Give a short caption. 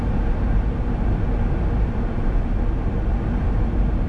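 Car driving at road speed: a steady low rumble of tyres on pavement and engine noise.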